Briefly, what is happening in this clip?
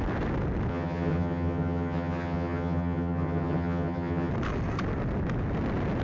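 Steady, loud rush of wind over the onboard camera's microphone on a 100-inch RC glider in flight, swelling briefly a couple of times.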